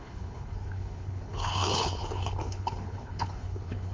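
A woman sipping a drink from a glass, with one brief slurping swallow about halfway through, a few faint clicks, and a low steady room hum.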